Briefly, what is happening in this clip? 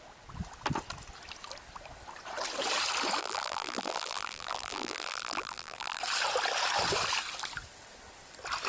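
Bare feet wading through shallow muddy water, sloshing and splashing in irregular bursts.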